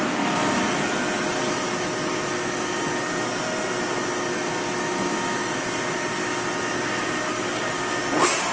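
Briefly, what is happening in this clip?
Hanna tunnel car wash machinery running: conveyor, rotating wrap-around brushes and spray arches, a loud steady mechanical hum with several steady tones.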